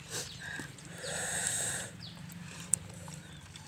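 Instant noodles being slurped from a cup: one long, noisy slurp of about a second near the middle, with a few shorter mouth noises before it and a single sharp click near the end, over a steady low hum.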